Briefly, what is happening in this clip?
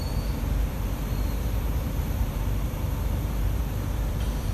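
Steady low rumble inside the carriage of an SMRT C151A Kawasaki–CSR Sifang electric train as it runs and pulls into a station.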